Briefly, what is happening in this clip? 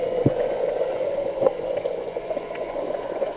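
Underwater sound picked up by a camera held below the sea surface: muffled water swirling and sloshing.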